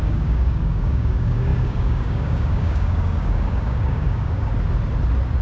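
Steady low rumble of cars running slowly along a street, engine and road noise without any single event standing out.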